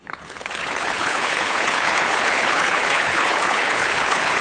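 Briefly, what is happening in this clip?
A few soft knocks.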